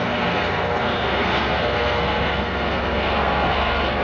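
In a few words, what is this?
helicopter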